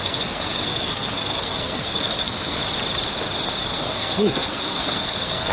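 Crickets trilling steadily, a high, finely pulsing drone. A brief low-pitched sound stands out about three-quarters of the way through.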